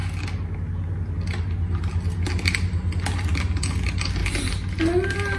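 A metal spoon stirring a glass of iced milk and whipped coffee foam, tapping and clinking against the glass in a quick, uneven series of light clicks. Near the end a short hummed vocal sound with a falling pitch.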